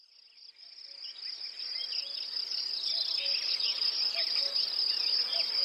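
A steady high insect trill with scattered bird chirps, fading in gradually from silence.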